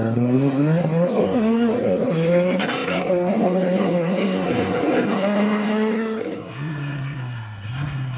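Ford Escort Mk2 rally car's engine at full throttle as it drives off: the revs climb, dip briefly at a gear change about two seconds in, then hold high. Near the end a cut brings in a second rally car engine, a Lancia Delta, quieter and lower in pitch.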